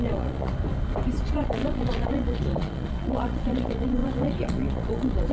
kottbusser damm: selbstbedienungsbäckerei - back factory: outside area
Berlin, Germany, 19 March 2009